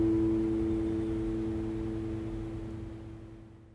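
An acoustic guitar's final strummed chord ringing out, its notes slowly dying away until they fade to silence right at the end.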